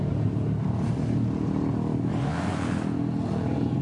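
Dirt-track motorcycle engines running, several engine notes overlapping and wavering slightly in pitch, with a brief hiss of noise about halfway through.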